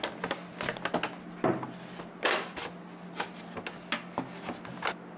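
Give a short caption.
Takeout food being unpacked on a table: aluminium foil and a paper bag crinkling and rustling, with sharp clinks of a metal fork against a plate and foil container.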